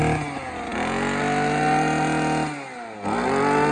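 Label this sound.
brush cutter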